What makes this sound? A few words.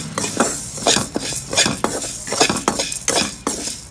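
spatula in pan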